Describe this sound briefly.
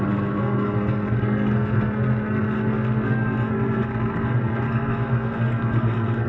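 Caterham Seven race car's four-cylinder engine running hard at steady high revs under racing throttle, heard onboard.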